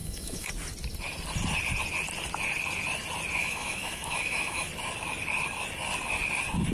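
Spinning reel: a sharp click about half a second in as the bail snaps shut after the cast, then the steady, pulsing whirr of the reel being cranked to retrieve the lure.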